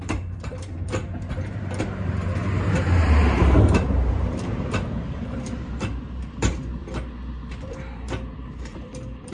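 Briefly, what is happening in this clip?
Hydraulic floor jack being pumped by hand under a car: a run of quick metallic clicks and clunks from the pump handle and mechanism.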